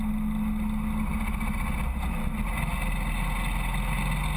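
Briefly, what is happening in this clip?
Harley-Davidson Road King motorcycle's V-twin engine running at steady highway cruising speed, mixed with heavy wind and road noise.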